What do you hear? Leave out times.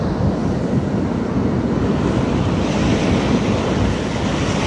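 Small Atlantic surf waves breaking and washing up over the sand at the water's edge.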